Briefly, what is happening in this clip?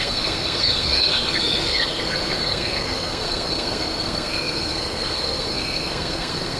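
Rainforest wildlife sound in three parts. First a steady high insect drone with a few chirps.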